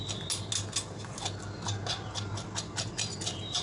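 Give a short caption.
Kitchen knife slicing through a small tilapia on a wooden chopping board: irregular crisp clicks and scrapes as the blade cuts along the scaled back and bones, with occasional knocks of the knife on the board.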